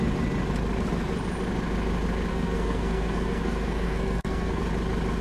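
Safari vehicle's engine running steadily, with the sound cutting out for an instant about four seconds in.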